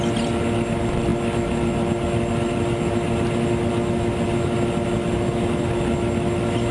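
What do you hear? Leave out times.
Twin electric motors and propellers of a Twinstar RC plane running steadily, heard from the onboard camera with wind rushing over the microphone.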